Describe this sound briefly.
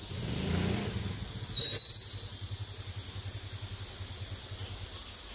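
A motor vehicle's engine nearby.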